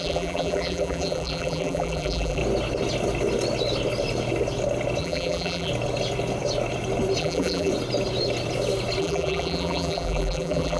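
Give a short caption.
Outdoor garden ambience: small birds chirping and twittering on and off throughout, over a steady low hum and hiss.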